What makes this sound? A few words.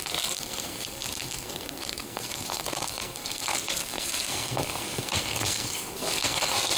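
plastic wrap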